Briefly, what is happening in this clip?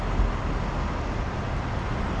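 Steady engine noise with a faint steady hum, running without a break.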